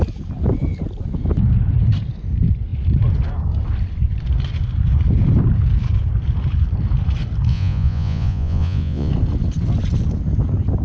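Wind buffeting the microphone in a steady low rumble, with scattered soft knocks and squelches of a digging fork being driven into wet tidal mud and levering out clods.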